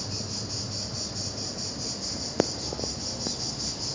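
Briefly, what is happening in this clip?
Steady, high-pitched insect chorus with a fast pulsing trill.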